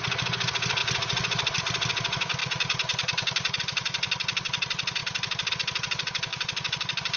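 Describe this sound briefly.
Villiers WX-11 2.5 hp stationary engine driving a Mawdsley generator, running steadily with a rapid, even beat after a service with a corrected points gap and a new spark plug.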